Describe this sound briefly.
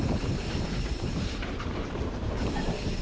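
Steel hardtail mountain bike riding fast down a dirt singletrack, heard from a handlebar-mounted camera: a steady rumble of tyres on dirt and leaf litter with chain and frame rattle, and a few sharp knocks as the bike hits bumps and roots.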